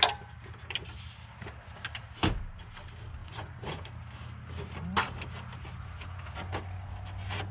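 Plastic dash trim bezel of a Chevy Silverado being pulled loose, with scattered clicks and snaps as its retaining tabs let go; the sharpest snap comes about two and a half seconds in. A steady low hum runs underneath.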